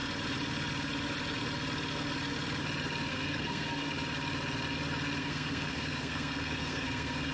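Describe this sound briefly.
Vertical milling machine running steadily.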